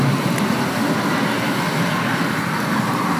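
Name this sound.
utensils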